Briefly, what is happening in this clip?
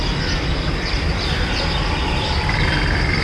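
Outdoor background: a steady low rumble and a steady high whine, with scattered short bird chirps.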